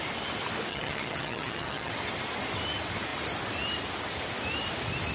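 Rural outdoor ambience: a steady high-pitched insect drone over a background hiss, with a few faint, short bird chirps scattered through, and a brief low rumble about two-thirds of the way in.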